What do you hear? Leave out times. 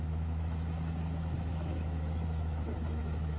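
Komatsu D51 bulldozer's diesel engine running steadily, its pitch dipping and rising again several times.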